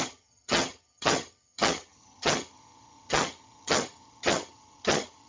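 Pneumatic framing nailer firing 3-inch nails into wood in rapid succession, about a dozen sharp shots roughly two a second. About one and a half seconds in, the Rolair JC10's oil-less two-cylinder compressor kicks on as the tank pressure drops, and its steady hum runs beneath the shots.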